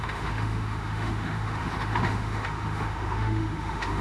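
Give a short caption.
JCB 3DX backhoe loader's diesel engine running steadily as the backhoe digs and loads earth. A few sharp knocks cut through.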